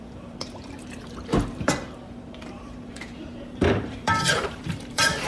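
About six sharp clinks and knocks of kitchenware, some briefly ringing: a glass sauce bottle set down on the counter and a metal spoon against a metal cooking pan. A faint steady hum runs underneath.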